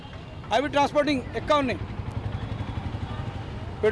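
A motor vehicle engine's low, steady rumble that comes to the fore about halfway through, after a man speaks briefly.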